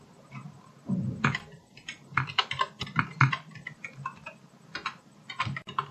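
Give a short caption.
Typing on a computer keyboard.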